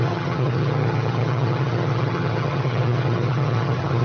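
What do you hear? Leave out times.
Steady low mechanical hum at an even level.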